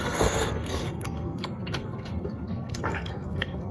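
A person slurping noodles out of soup, a short wet rush of noise about a second long at the start, then chewing them with a string of small wet mouth clicks.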